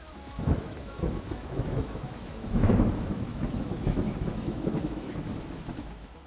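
Thunder rumbling and crackling over heavy rain, swelling to its loudest about three seconds in and dying away near the end.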